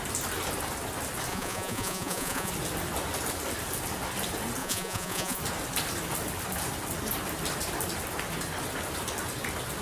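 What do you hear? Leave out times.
Steady rain, a dense patter of many small drops over an even hiss.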